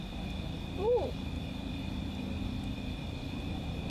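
Wood fire burning in a metal fire ring, heard as a low steady rumble with a steady high-pitched hum over it. About a second in, a young child makes one short rising-then-falling vocal sound, and a faint click or two follows near the end.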